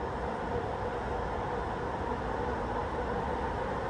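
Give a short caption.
MTR Tuen Ma Line Kinki Sharyo–Kawasaki metro train running at a steady rumble.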